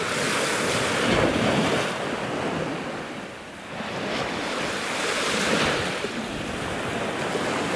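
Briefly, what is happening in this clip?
Sea waves breaking and washing up the shore.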